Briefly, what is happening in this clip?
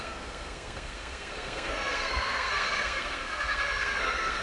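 People's voices.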